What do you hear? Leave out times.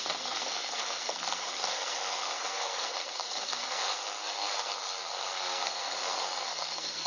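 Small motor scooter engine buzzing steadily on the move, its pitch rising and falling several times with the throttle, over a constant rush of wind and tyre noise on gravel.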